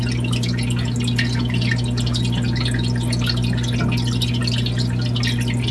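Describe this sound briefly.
Aquarium filter running: water trickling and dripping over a steady low pump hum.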